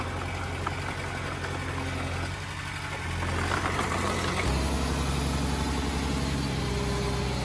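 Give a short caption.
Komatsu D20P small bulldozer's diesel engine running steadily under work.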